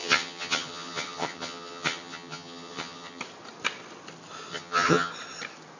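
Spring stilts clacking on tarmac with each bounding stride: sharp clicks about two or three a second, growing fainter as the wearer moves away. About four and a half seconds in, one short louder sound that falls in pitch.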